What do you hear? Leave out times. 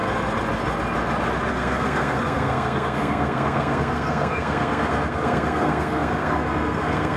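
Freight train of enclosed auto-rack cars rolling slowly past on the rails.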